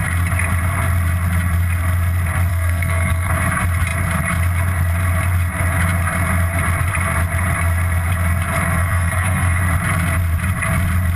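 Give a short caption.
Steady low rumble of wind and tyre noise from a bicycle in motion, heard on an action camera riding along with it.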